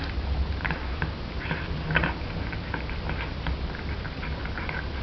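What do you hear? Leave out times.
Cat eating wet food from a plate: faint, irregular smacking and chewing clicks.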